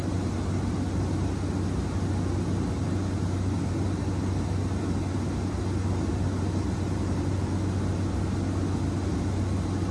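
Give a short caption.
Cabin noise of a Cessna 208B Grand Caravan in flight: its single Pratt & Whitney PT6A turboprop engine and propeller make a loud, steady low drone with a strong deep hum.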